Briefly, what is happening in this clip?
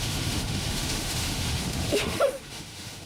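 Heavy rain hitting the windshield and body of a moving car, over tyre and road rumble on the wet highway.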